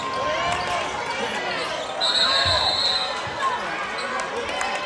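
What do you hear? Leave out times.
Gymnasium crowd chatter and shouting with a basketball bouncing on the hardwood court, in a large echoing hall.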